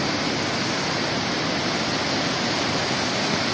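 Steady rushing of a small mountain stream and waterfall, an even hiss of falling water with no breaks.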